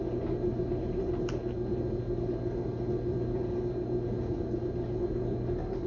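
Steady low machine hum, with a faint click about one and a half seconds in.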